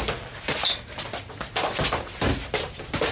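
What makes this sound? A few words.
impacts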